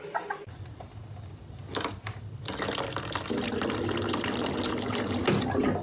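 Water dispenser tap running as a cat pushes its lever, water splashing into the drip tray, with two sharp clicks, about one and a half seconds in and near the end, the later one loudest.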